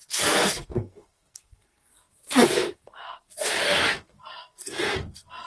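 A latex balloon being blown up by mouth: a series of hard, breathy puffs of air into the balloon, about once a second, with quick breaths taken between them.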